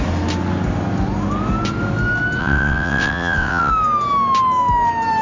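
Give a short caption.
Police car siren in wail mode.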